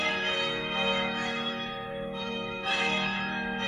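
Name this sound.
church bell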